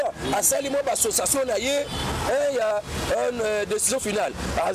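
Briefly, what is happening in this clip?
A man talking continuously; only his speech is heard.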